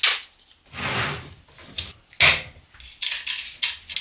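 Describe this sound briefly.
Clinks, taps and scrapes of small metal parts being handled and fitted together, irregular, with a couple of sharper knocks.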